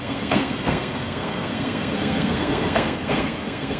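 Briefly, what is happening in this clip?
Blue Train sleeper coaches rolling past a platform as the train pulls out. There is a steady rumble, and the wheels click repeatedly over the rail joints.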